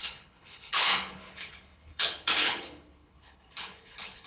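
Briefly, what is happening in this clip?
Scattered knocks, clicks and scrapes of tools and metal parts being handled while brake lines are fitted.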